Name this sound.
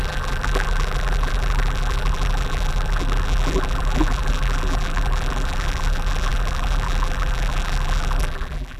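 engine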